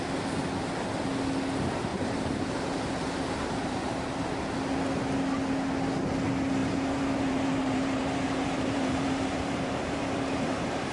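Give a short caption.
Hellenic Seaways ferry Nissos Rodos under way close by: its engines give a steady hum over a continuous rush of water churned up by the hull and wake.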